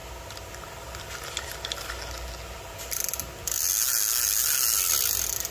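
Spinning reel being cranked by hand with the anti-reverse switched off (two-way), its gears and rotor turning. A brief run of fast clicks comes just past halfway, then a louder hissing spin for about two seconds.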